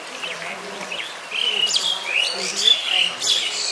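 Small birds chirping: a busy run of quick, high chirps that grows louder from about one and a half seconds in.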